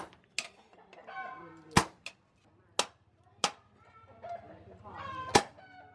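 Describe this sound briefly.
Hand hammer striking steel on a metal post anvil, in sharp ringing blows.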